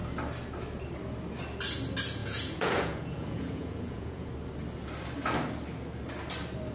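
Metal clinks and rattles from a meat band saw's steel blade being handled and fitted onto its wheels by hand, with the saw switched off: a cluster of clinks about two to three seconds in, then single clicks about five and a half and six and a half seconds in.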